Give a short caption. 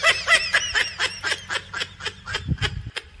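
Laughter in three bursts of quick, repeated 'ha-ha' pulses.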